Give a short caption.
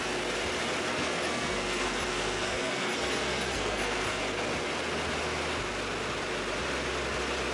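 Small skydiving jump plane's piston engine and propeller running steadily, heard from inside the cabin as a loud continuous drone with a steady hum through it.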